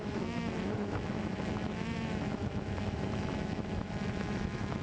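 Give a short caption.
Electric motors and propellers of a small radio-controlled aircraft, heard from its onboard camera: a steady whine whose pitch rises and falls as the throttle changes, with wind rushing over the microphone.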